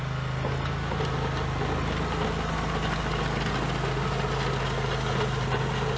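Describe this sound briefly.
Engine of a Scag Tiger Cat zero-turn mower running steadily under load, with a front blade scraping and pushing gravel across a dirt driveway.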